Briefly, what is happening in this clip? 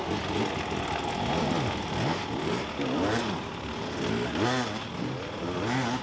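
Dirt bike engines revving up and down over and over.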